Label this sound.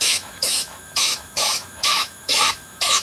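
airbrush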